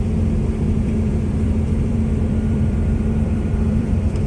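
Steady low hum of a boat's running machinery, with one constant tone over a rumble.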